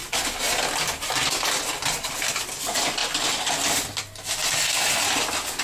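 Paper wrapping crinkling and rustling as it is pulled apart by hand, in irregular crackles.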